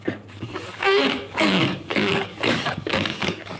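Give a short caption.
Hands rubbing and squeezing inflated latex twisting balloons, making irregular rubbing and scraping noises of fingers on the rubber.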